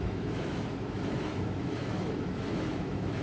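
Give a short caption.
60x90 UV flatbed printer running while it prints: a steady mechanical hum and whir.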